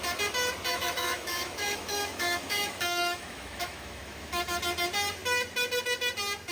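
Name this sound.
truck horn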